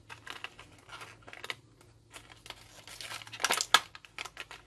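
Clear plastic blister packaging crackling and clicking as in-ear headphones and their cable are pried out of it. A burst of louder crackles comes a little over halfway through.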